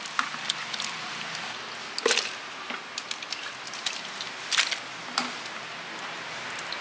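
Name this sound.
plastic bag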